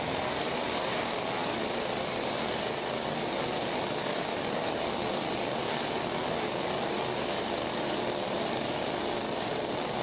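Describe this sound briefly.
Several ECHO two-stroke chainsaws running together, making a steady, loud high-pitched engine drone.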